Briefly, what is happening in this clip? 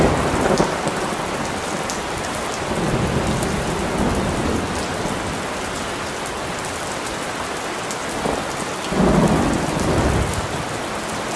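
Steady rain falling.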